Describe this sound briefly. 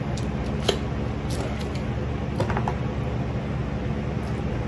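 A person eating brown stew chicken with her fingers: a few scattered wet smacks and small chewing clicks over a steady low room hum.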